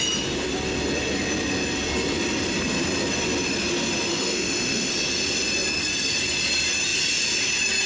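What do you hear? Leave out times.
Freight train of open-top hopper cars rolling past, its wheels rumbling on the rails.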